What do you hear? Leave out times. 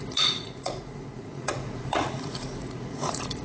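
Steel ladle stirring a thick curry in a metal pot, clinking and scraping against the pot's sides in scattered strokes.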